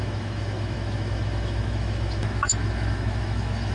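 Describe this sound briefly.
Steady low mechanical hum.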